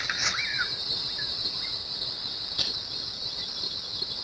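Steady high-pitched chorus of crickets, with a faint knock about half a second in and another near three seconds in.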